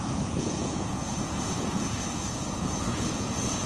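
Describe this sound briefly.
Twin jet engines of a Boeing 737 running loud and steady.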